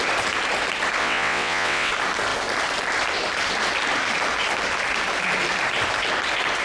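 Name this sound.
applause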